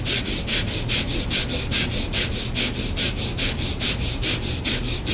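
Breath of fire: fast, even, forceful exhales through the nose, about four or five a second, faint.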